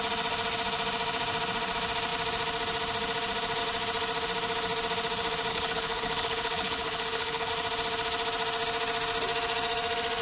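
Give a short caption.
A bench gear pump and its electric motor running at a steady, constant speed: a continuous hum with several steady whine tones over a hiss of circulating water.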